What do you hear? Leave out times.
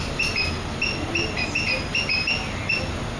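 Swallow calling.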